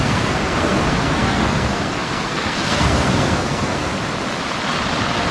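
Sea waves washing onto a gravel beach, swelling louder near the start and again about two and a half seconds in.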